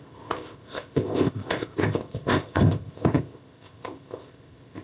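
Paper ephemera being handled: a quick run of short, irregular rustles and taps over about three seconds, then it goes quieter.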